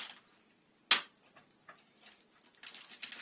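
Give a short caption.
Metal clicks and clanks as a threaded black iron pipe is released from a tripod pipe vise and lifted out. A string of separate knocks comes first.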